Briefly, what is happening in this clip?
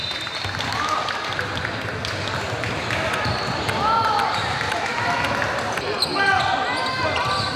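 Players shouting to one another in a large, echoing gym, with basketballs bouncing on the hardwood court.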